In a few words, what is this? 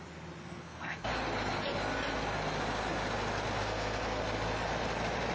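vehicle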